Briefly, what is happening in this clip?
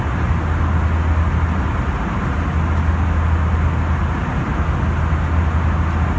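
Steady cabin noise of an Airbus A320 airliner in flight: a constant rush of airflow and engine drone.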